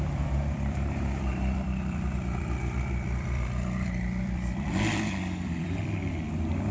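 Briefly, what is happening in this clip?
McLaren twin-turbo V8 engines idling as the cars crawl past at walking pace, the revs rising and falling gently now and then.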